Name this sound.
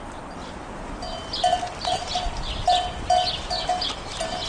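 animal bell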